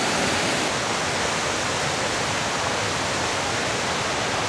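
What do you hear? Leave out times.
River water rushing over rocky rapids, a steady rush.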